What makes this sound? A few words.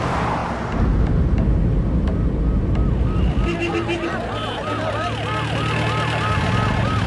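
siren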